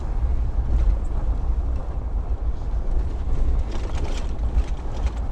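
A 4x4 pickup truck driving on a muddy dirt back road: a steady, loud low rumble of engine and road noise, with wind buffeting the microphone.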